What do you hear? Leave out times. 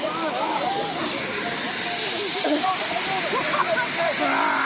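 Steady rushing noise of an inflatable bouncy castle's electric air blower, with people's voices over it.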